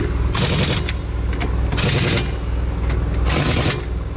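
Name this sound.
impact wrench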